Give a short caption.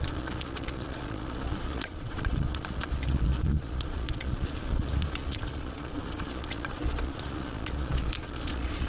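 Handling and movement noise from a handheld camera carried along a rough paved path.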